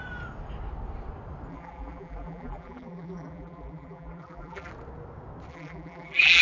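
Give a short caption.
Low outdoor background noise.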